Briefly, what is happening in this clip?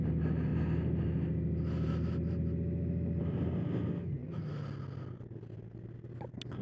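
A 2019 Honda Gold Wing Tour DCT's flat-six engine running at low road speed, a steady low hum.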